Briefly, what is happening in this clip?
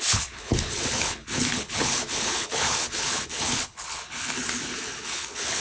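Glued paper being pressed and rubbed down onto a journal page: faint, irregular rubbing strokes on paper.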